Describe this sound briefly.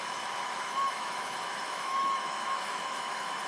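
Bandsaw running with its blade cutting through a laminated wooden block, a steady whine and hiss with a few brief louder blips.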